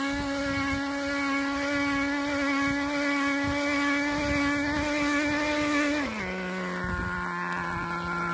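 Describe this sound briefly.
Small nitro glow engine of an RC drift car running at high, steady revs.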